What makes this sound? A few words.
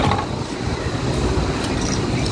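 master cylinder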